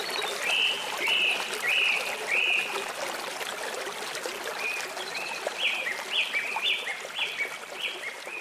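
Pond ambience: water trickling steadily under a bird calling in short repeated notes, four spaced calls near the start and a quicker run of about eight from about halfway through.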